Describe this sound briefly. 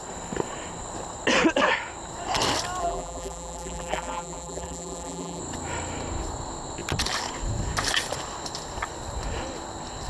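Footsteps and brushing through grass and undergrowth on a narrow path, over a steady high-pitched whine.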